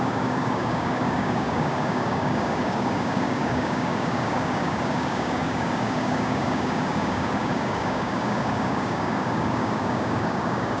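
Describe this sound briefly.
Steady low rumble of city background noise.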